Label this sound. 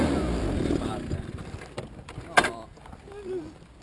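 vehicle engine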